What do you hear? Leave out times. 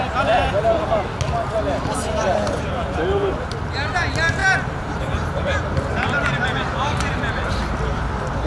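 Players shouting during an amateur football match on artificial turf, over a steady outdoor rumble, with a few sharp thuds of the ball being kicked.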